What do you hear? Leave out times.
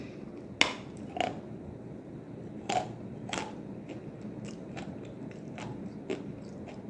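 A person biting and chewing crunchy nzu (calabash chalk, a dried edible clay) close to the microphone.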